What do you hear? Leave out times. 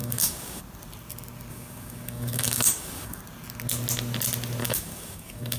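Homemade Jacob's ladder's high-voltage arc between copper wires, driven by a MOSFET driver, crackling and snapping irregularly as it strikes and breaks. A low buzz comes and goes with each stretch of arcing.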